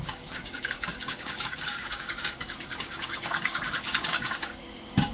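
A small wire whisk stirring sugar into hot tea in a metal saucepan to dissolve it: rapid scratchy swishing of the wires against the pan bottom, then a few sharper knocks just before the end.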